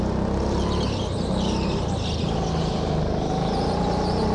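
Go-kart motor running steadily at a slow pace under yellow flags, heard from on board the kart. Its tone rises slightly now and then.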